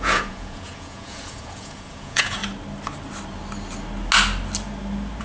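Light plastic clicks and handling knocks while a 9-volt battery is fitted into a Rode VideoMic's battery compartment: a few scattered clicks, with one sharp click about four seconds in.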